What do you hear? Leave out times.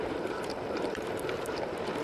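A bicycle on the move heard through a bike-mounted camera: a steady rushing of wind and tyres on the road, with frequent small sharp clicks and ticks. It grows gradually quieter.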